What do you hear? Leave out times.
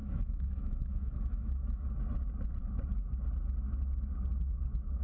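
Wind buffeting on a bike-mounted GoPro while cycling, a steady low rumble mixed with tyre and frame noise on the pavement.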